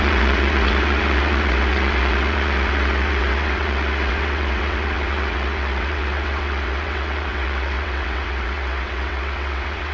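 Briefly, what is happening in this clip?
Sustained drone of struck and rubbed gongs: a deep low hum beneath several steady ringing tones and a hissing shimmer.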